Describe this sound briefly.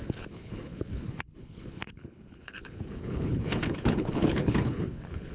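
Wind buffeting the microphone in a small open boat, a low rumbling noise, with scattered knocks and rustles of gear and handling.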